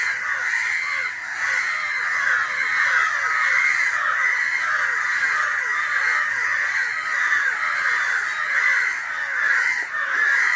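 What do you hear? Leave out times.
Crows cawing without pause, many calls overlapping. These are the alarm and distress calls of crows while a kitten grapples with one of them on the ground.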